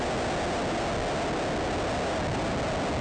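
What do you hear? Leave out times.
Suzuki DR-Z400's single-cylinder four-stroke engine running under way, mixed with loud wind rush over the helmet-mounted camera.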